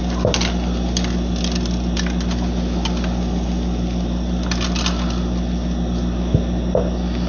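Dried oregano being shaken onto a raw turkey in a foil roasting pan: a few light clicks and taps, the sharpest about half a second in, over a steady low hum.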